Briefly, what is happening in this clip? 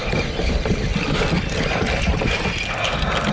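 Wind on the microphone and water moving against a plastic kayak hull, a steady low rushing noise.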